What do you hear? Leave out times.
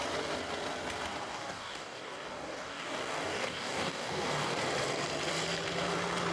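H0-scale model train running on the layout: a Lima BR E151 electric locomotive's motor and its plastic-wheeled wagons rolling and rattling over the track.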